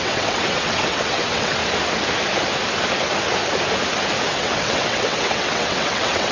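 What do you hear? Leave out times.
Water from a stepped cascade fountain spilling down its tiers and splashing into the pool below: a steady rushing.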